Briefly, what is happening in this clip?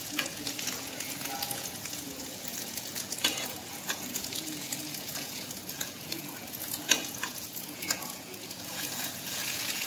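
Egg-dipped, bread-wrapped sausages sizzling steadily in butter in a frying pan, with several sharp clicks of metal tongs against the pan as the rolls are turned.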